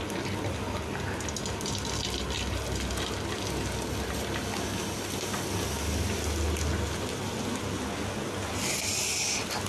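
Beaten egg being poured into coconut-shell halves on a hot iron griddle, with a quiet steady hiss. About eight and a half seconds in comes a brief louder sizzle, as egg spilled onto the griddle cooks.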